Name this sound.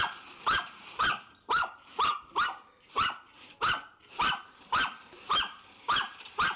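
dog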